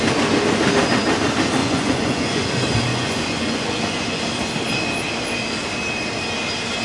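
Norfolk Southern intermodal freight cars, mostly empty well cars, rolling past on the rails in a continuous rumble of wheels on track. Faint high-pitched wheel squeal sets in during the second half, and the sound eases a little toward the end.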